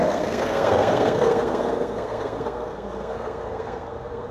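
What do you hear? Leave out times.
Skateboard.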